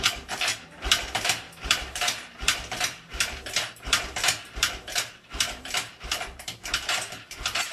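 Motorcycle kickstarter being kicked over again and again, the kick gear ratcheting and the engine turning over without firing, a little more than one stroke a second. The ignition is off: the engine is being cranked to send oil through the gears before its first start after long storage.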